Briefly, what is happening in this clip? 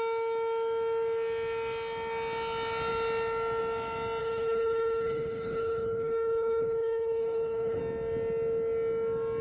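ACA P-15 Penetrator electromechanical outdoor warning siren sounding its steady Alert signal: one held tone at a constant pitch, swelling and fading as the rotating horn sweeps toward and away.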